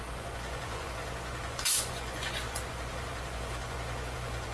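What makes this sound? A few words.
handling clicks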